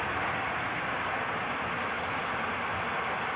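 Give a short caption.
A vehicle running at speed: a loud, steady rushing roar with no distinct beats or pitch changes.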